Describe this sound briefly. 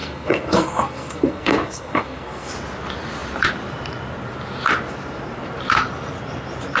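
Toe joints popping as a chiropractor pulls the patient's toes one at a time.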